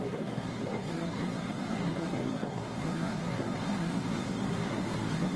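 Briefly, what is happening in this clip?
Tender boat's engine running steadily at speed, a constant drone, with the churning of its wake over it.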